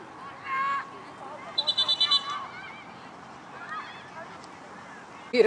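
A short, rapidly warbling blast of a referee's pea whistle about two seconds in, heard against faint shouting from the sideline. Loud shouting starts near the end.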